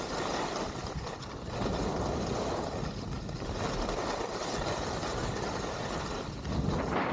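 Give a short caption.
Skis scraping and hissing over snow through a run of turns.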